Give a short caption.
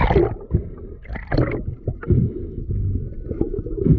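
Muffled underwater sound: water gurgling and sloshing around the camera.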